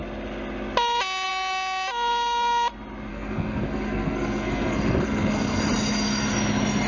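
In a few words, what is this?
train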